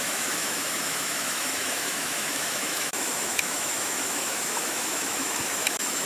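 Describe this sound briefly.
Small forest stream flowing steadily over rocks, with a thin, steady high-pitched whine above it and a few faint clicks.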